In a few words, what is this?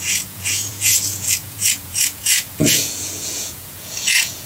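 safety razor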